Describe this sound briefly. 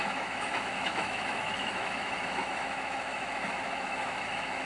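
Heavy diesel engines of a tipper lorry and a backhoe loader idling steadily.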